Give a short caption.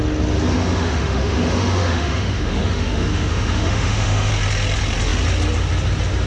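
2019 Duramax L5P 6.6-litre V8 turbodiesel pickup engine running as the truck creeps slowly toward and over the camera on the ground. A few knocks and bumps come first.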